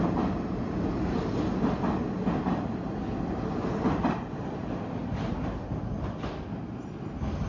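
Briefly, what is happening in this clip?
R46 subway train pulling out of the station: a motor whine rises in pitch as it accelerates, over a steady rumble with clacking wheels on the rail joints.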